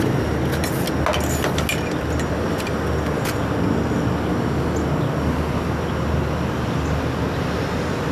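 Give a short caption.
Electric lift motor of a portable wheelchair and scooter lifting platform running steadily as the platform lowers.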